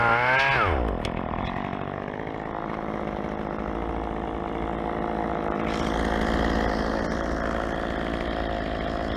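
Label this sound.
chainsaw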